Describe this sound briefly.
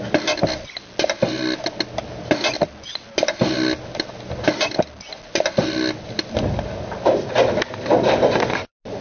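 Packaging machine running through its cycle, with repeating clacks and clicks and a recurring short hum.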